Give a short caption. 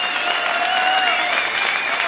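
Applause from a crowd, a dense crackle of clapping, with a few long high cheers carried over it.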